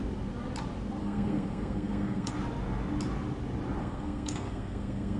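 Computer mouse clicking: six sharp single clicks at irregular intervals, about a second apart, over a faint low hum.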